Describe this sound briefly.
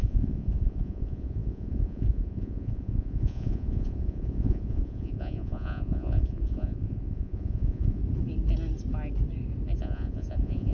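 Steady low rumble of engine and tyre noise heard from inside a moving car's cabin.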